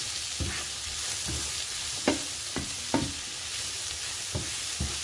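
Diced chicken breast, celery and red bell pepper sizzling in oil in a coated frying pan, with a steady hiss. A wooden spatula scrapes and knocks against the pan at irregular intervals as the food is stirred.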